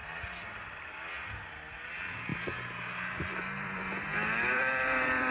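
Snowmobile engine running at low revs, then revved hard about four seconds in: its pitch climbs and holds high as it gets louder, then drops suddenly just before the end.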